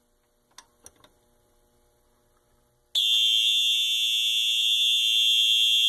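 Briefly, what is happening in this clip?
A couple of faint clicks.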